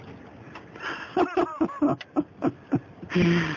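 A person laughing in a quick run of short bursts, about four a second, ending in one longer drawn-out voiced sound near the end.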